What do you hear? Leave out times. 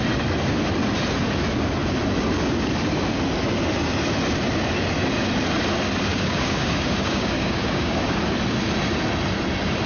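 Freight cars of a passing manifest train rolling by close at hand: tank cars, hoppers and boxcars making a steady, loud noise of steel wheels on the rails.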